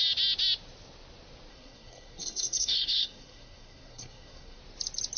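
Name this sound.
bird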